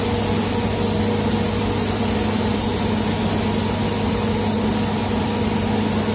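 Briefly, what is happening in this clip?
Gravity-feed spray gun hissing steadily as compressed air atomises clear coat lacquer onto a car bonnet, over a steady low hum.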